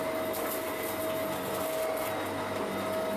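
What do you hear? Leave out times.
Shark upright vacuum running steadily, its motor humming as the brushroll head is pushed over a rug.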